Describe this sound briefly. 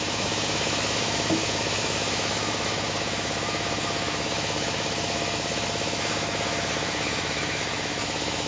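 Band sawmill running steadily as sengon logs are fed through the blade, sawing them into beams: a loud, even mechanical drone with many steady tones over a constant hiss.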